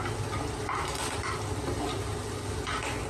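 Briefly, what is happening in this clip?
Chicken pieces sizzling in oil in a frying pan while a metal spoon stirs them, clinking and scraping against the pan a few times.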